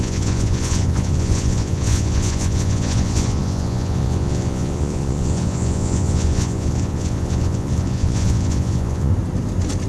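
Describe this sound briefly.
Steady low road and engine rumble heard inside a moving car's cabin, with short crackles now and then.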